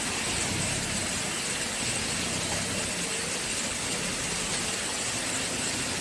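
A Maruti Gypsy 4x4 on the move, its engine running steadily under an even hiss of tyre and wind noise.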